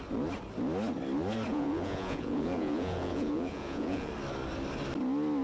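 Dirt bike engine revving up and down over and over as the throttle is worked, its pitch rising and falling about twice a second.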